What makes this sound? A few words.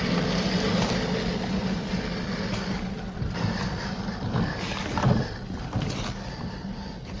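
RC car motor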